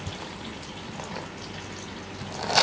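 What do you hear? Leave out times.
Room ambience.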